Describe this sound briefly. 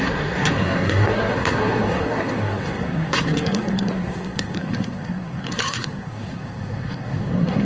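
Plastic food tub with a snap-on lid being opened and handled: a few sharp plastic clicks and cracks.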